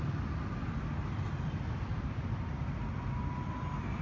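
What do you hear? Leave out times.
Heavy road traffic of cars, motorcycles and auto-rickshaws passing close by, a steady rumble of engines and tyres.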